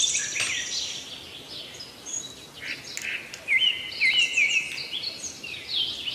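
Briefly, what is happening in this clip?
Birds chirping and twittering, in high-pitched clusters of short calls and trills that come and go.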